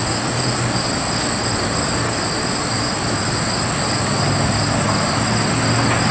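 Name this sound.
insects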